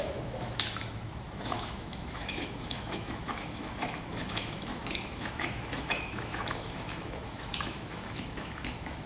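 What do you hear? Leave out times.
Close-up chewing and wet mouth clicks of someone eating pan-fried dumplings dipped in chili sauce, in irregular clusters of short sounds.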